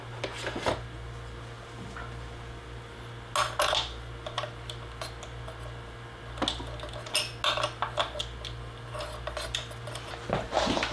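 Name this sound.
TV casing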